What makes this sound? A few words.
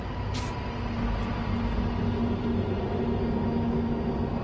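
drone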